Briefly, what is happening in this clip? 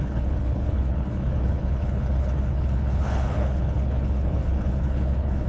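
Truck's diesel engine running steadily on the move, a low rumble heard from inside the cab.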